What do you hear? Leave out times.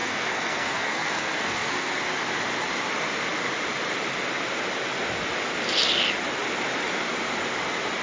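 Floodwater rushing through a flooded street, a steady, even rush of water.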